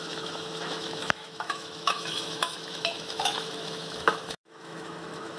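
Thick tomato-based paneer butter masala gravy simmering in a pan: a steady hiss with scattered pops of bursting bubbles. The sound breaks off for a moment about four and a half seconds in, then the simmer goes on more evenly.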